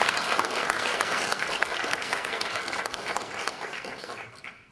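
Audience applauding, many hands clapping, fading out near the end.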